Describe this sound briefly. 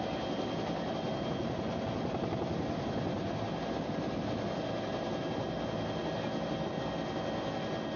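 Helicopter in steady flight heard from inside the cabin: a constant loud rotor and engine drone with thin, steady high whines on top.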